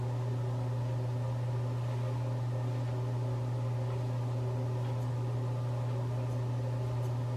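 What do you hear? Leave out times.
Steady low electrical hum with a ring of fainter higher tones, unchanging throughout. A few faint snips of hair-cutting shears trimming ends sound over it.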